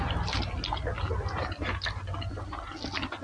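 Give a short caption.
Close-miked eating by hand: chewing and wet mouth sounds, with small sticky clicks and squelches of fingers mixing rice and curry on a plate.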